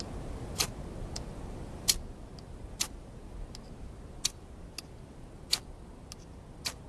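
Knife spine scraped hard down a ferro rod, six quick sharp strikes about one every second, throwing sparks onto tinder to start a fire.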